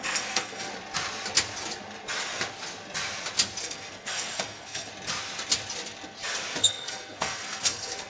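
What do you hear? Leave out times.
Gainsborough vertical sachet packaging machine running while it makes empty sachets.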